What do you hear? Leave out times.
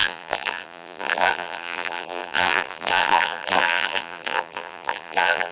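Crunching and scraping of footsteps through snow and dry leaves.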